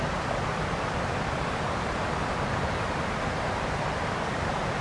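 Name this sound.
river rapids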